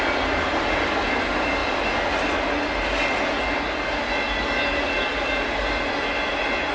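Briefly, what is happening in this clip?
Union Pacific double-stack container train's cars rolling past.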